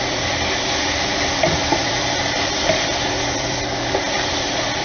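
Rice noodles, chicken and pad thai sauce sizzling in a hot Copper Chef pan as they are stirred: a steady hiss with a few light clicks of the utensils against the pan.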